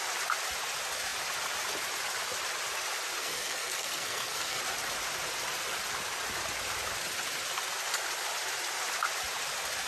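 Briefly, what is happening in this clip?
Steady rush of running water, with a few sharp clicks on top.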